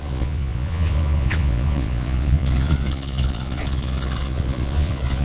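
JCB 3DX backhoe loader's diesel engine running steadily as the machine drives, a low even drone; the sound changes near the end.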